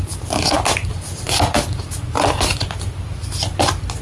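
Stiff paper flashcards slid one by one off the top of a stack, a soft papery swipe roughly every second.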